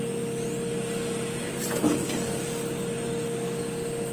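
Excavator engine and hydraulics running steadily under load while the bucket digs in a trench, heard from the cab, with a steady whine throughout. A single knock about one and a half seconds in.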